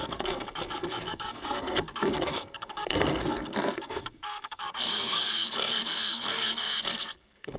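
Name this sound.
electric motor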